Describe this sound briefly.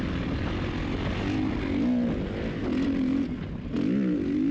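Motocross dirt bike engine under hard riding, heard from a helmet camera: revving up and easing off again and again as the rider accelerates, shifts and rolls off the throttle. The pitch rises and falls many times.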